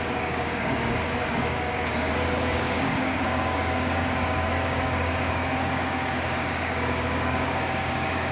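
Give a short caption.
John Deere 1270G forestry harvester running steadily, its engine and hydraulics droning.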